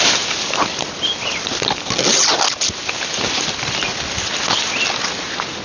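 Tall grass and leaves brushing and swishing against bodies and a backpack as people push through dense growth on foot, with footsteps; loudest about two seconds in.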